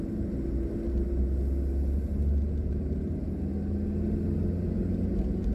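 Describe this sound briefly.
Car engine and road rumble heard from inside the cabin while driving.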